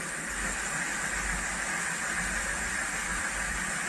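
A steady, even hiss with a low rumble beneath it, unchanging throughout.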